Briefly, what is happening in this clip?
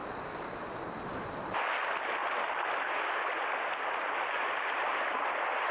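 Sea waves washing against shore rocks, a steady hiss of surf.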